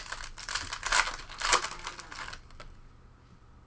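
Foil trading-card pack being torn open and crinkled by hand, a run of short rustles that fades after about two and a half seconds into faint handling of the cards.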